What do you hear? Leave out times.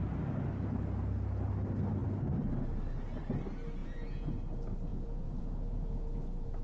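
Thunder.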